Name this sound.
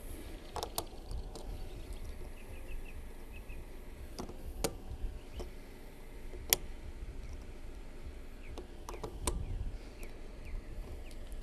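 pliers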